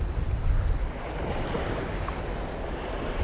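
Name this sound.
ocean surf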